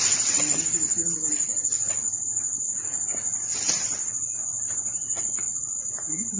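Steady, high-pitched chorus of insects chirring in woodland at dusk, unbroken throughout.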